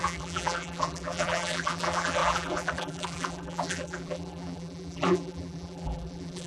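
Water splashing and dripping in a bathtub as someone washes in it, busiest in the first few seconds, with a single sharp knock about five seconds in over a faint steady low hum.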